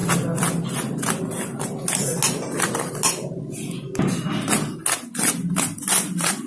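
A silicone spatula scraping and pressing flour and cocoa through a fine stainless-steel mesh sieve. It makes quick, scratchy strokes a few times a second, more frequent in the second half.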